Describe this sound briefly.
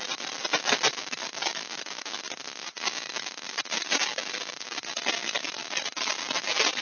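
A handheld router running continuously as it cuts a deep mortise in a wooden board: a steady harsh noise shot through with dense crackling as the bit chews through the wood.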